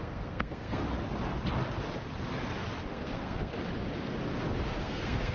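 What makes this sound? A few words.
river rapids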